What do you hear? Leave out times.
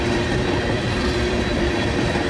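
Long freight train of empty ethanol tank cars rolling past: a steady rumble and clatter of steel wheels on the rails, unbroken throughout.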